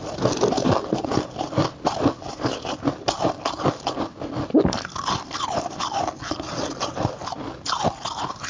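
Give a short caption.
Freezer frost being bitten and chewed close to a clip-on microphone: a steady run of squeaky, crunchy crackling with a few louder, sharper bites.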